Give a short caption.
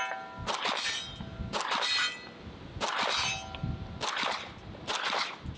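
A string of shots from an Atlas Athena non-ported 2011 pistol, each hit on a steel target answered by a ringing clang.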